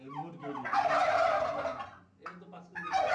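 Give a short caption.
Domestic turkeys gobbling.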